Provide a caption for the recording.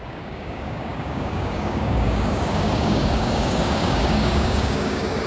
Soundscapes > Urban
Bus driving by recorded on an iPhone in an urban area.